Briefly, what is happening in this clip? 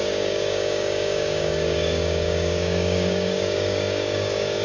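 A motor runs steadily with a strong, even hum.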